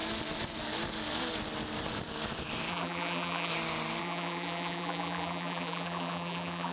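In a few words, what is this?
drone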